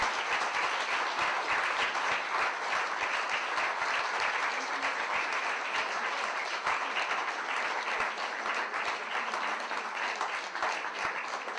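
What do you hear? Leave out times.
Audience applauding.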